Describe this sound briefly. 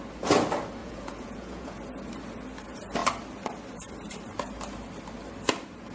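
Small cardboard box being opened and handled: cardboard scraping and rustling with a series of sharp taps and knocks.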